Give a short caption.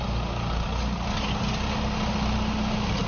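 Diesel engines of a Mahindra 575 DI tractor and a JCB 3DX backhoe loader running steadily at close range.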